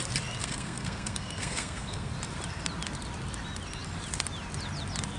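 Small dry-grass fire crackling in scattered sharp clicks, with a few short bird chirps over a steady low background rumble.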